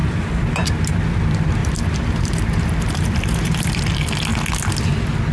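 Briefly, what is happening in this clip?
Water poured from a glass beaker into a plastic tray, splashing onto a sheet of paper.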